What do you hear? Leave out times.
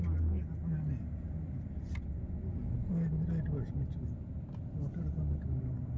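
Road traffic.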